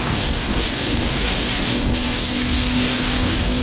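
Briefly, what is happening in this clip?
Heavy rain and wind beating on a moving vehicle, heard from inside the cabin as a loud, steady roar, with a steady engine drone underneath.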